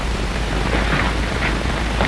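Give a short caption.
Steady hiss and low hum of an old 1930s film soundtrack.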